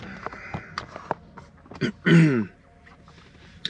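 A man clearing his throat once, a short sound falling in pitch a little over two seconds in, with a few soft clicks before it.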